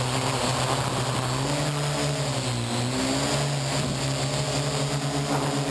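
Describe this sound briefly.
Parrot AR.Drone quadcopter's four electric motors and propellers, heard from a camera mounted on the drone: a steady buzzing hum whose pitch dips and recovers several times as the motors change speed to steer and hold position.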